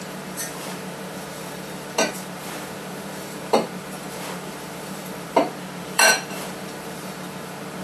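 Five light clinks and knocks of a small glass cup against a copper distiller column as dried lavender buds are scooped into it, spaced a second or so apart, the loudest near the end. A faint steady hum lies underneath.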